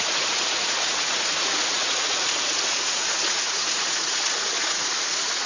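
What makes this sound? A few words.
waterfall, tractor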